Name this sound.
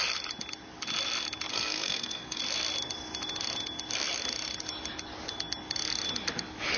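fishing reel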